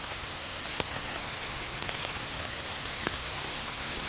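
Steady hiss of an old film soundtrack, with two faint clicks, one about a second in and another after three seconds.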